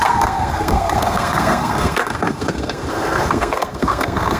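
Skateboard riding on a concrete skatepark ramp: Bones 58 mm urethane wheels rolling with a whirring tone that falls in pitch during the first second. Sharp clacks and knocks come through it as the board and trucks hit the ramp and coping, the loudest a little over two seconds in.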